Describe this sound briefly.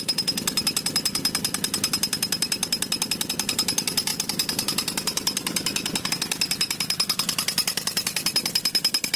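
Pneumatic impact mole (moling machine) hammering through the soil under the concrete, driven by compressed air.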